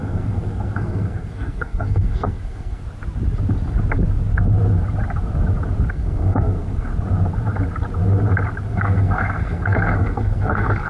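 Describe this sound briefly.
Pedal-driven fishing kayak under way in choppy water: a steady low rumble with water slapping and splashing against the hull.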